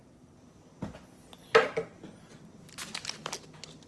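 A cardboard trading-card box being handled and set down on the table: a knock about a second in, a sharp louder knock just before the two-second mark, then a quick run of crinkling from the packaging.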